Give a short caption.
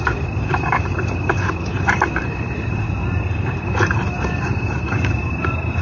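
Scattered light footsteps and rustles on dry leaf litter, with a steady thin high-pitched tone running underneath.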